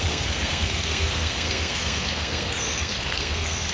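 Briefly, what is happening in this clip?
Steady rain falling on the bush.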